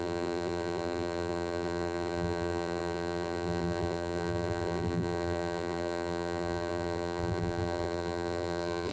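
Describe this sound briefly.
Hydraulic hose crimping machine running, its pump motor giving a steady hum of several tones.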